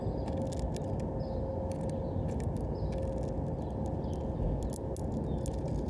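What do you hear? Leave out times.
House finch pecking at and husking black sunflower seeds on a tray feeder close to the microphone: irregular sharp clicks and ticks of beak on seed and shell.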